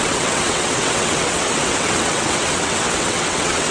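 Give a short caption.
Tall, narrow waterfall plunging down a rock cliff into a plunge pool: a steady, unbroken rush of falling water.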